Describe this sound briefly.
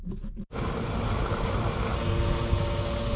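2000 Nissan Patrol 4x4 on the move: steady road and engine noise with a faint steady hum.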